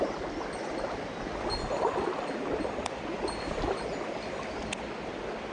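Mountain stream water flowing steadily, with two sharp clicks about three and five seconds in.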